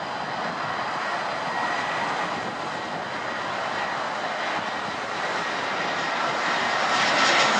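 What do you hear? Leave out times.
Airbus A320-214's CFM56 turbofan engines on final approach.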